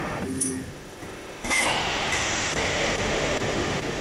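A large gong played softly with a mallet, beginning a little before halfway through: a faint stroke, then a low, steady wash of gong sound that keeps ringing.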